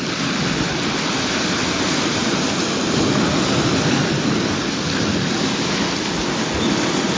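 Steady wash of sea surf, with some wind noise on the microphone.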